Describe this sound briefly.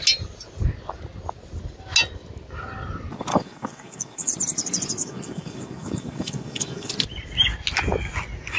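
Aerosol spray-paint can hissing in long sprays.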